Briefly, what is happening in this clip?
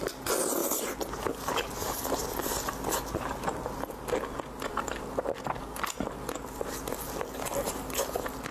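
Close-miked mouth sounds of a person biting into and chewing braised pork belly: a dense, steady run of small wet clicks, smacks and crunches.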